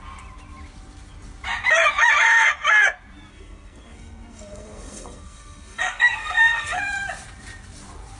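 A game rooster crowing twice: a loud crow about one and a half seconds in, and a second, quieter crow about five and a half seconds in.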